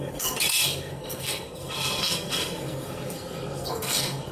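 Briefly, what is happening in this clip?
A metal spoon scraping and knocking against a steel bowl and the frying pan as mashed potato is emptied into the pan, in irregular clinks and scrapes.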